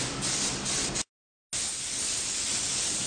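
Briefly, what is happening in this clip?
Compressed-air paint spray gun hissing as it sprays black paint onto a lorry chassis and axle, with many short breaks where the spray stops and starts again.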